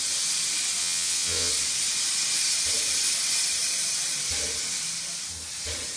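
Climax geared steam locomotive No. 1694 venting steam from its cylinder drain cocks in a loud, steady hiss. A handful of irregular low thumps sound through the hiss.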